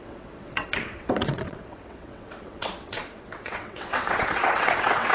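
A pool shot: the cue tip strikes the cue ball and ball clicks on ball about half a second in, then a duller knock as the object ball drops in the pocket. Two more knocks follow as the cue ball comes off the cushions, and audience applause starts about three and a half seconds in.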